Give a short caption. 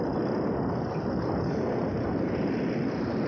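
Steady rushing noise from riding along a road: wind buffeting the microphone and road noise from the moving vehicle, with no distinct engine note.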